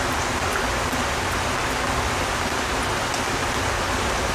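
Steady soft hiss of outdoor background noise, with a few faint scattered ticks.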